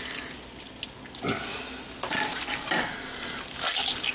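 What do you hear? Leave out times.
Blanched spinach being squeezed by hand in a metal colander: wet squelching and water dripping and splashing through into the pot below, uneven.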